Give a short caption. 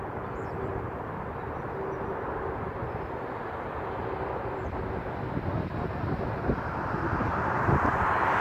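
Steady outdoor background noise, with a vehicle passing at a distance.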